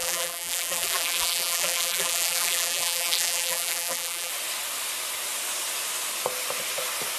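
Diced chicken sizzling in hot oil in a nonstick wok as it is stirred with a wooden spatula: a steady frying hiss, with a few light taps of the spatula near the end.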